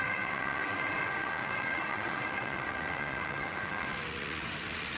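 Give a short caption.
Two-tone sirens of Dutch emergency vehicles: first a fire engine's siren alternating between two pitches.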